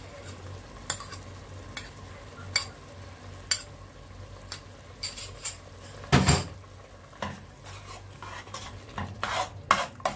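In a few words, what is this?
stirring spoon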